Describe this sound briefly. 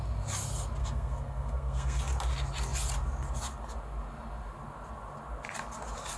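Pages of a photobook being turned by hand.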